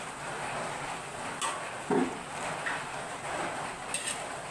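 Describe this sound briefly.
A metal spatula tapping and scraping against an aluminium wok while stir-frying vegetables: irregular sharp clinks, some ringing briefly.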